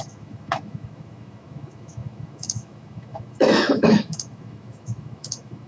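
A person coughing twice in quick succession a little after halfway, loud against the room. Light computer mouse clicks are scattered through, as menu items and a dialog button are clicked.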